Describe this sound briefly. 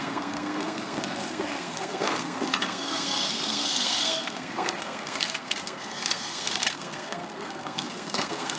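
Steady sizzling of a flatbread wrap cooking on a flat-top griddle, with scattered clicks and scrapes of a metal spatula and tongs on the griddle.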